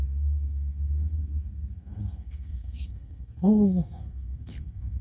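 Insects droning steadily at a high pitch over a constant low rumble. About three and a half seconds in, a short human vocal sound falling in pitch is the loudest thing, with a couple of faint clicks around it.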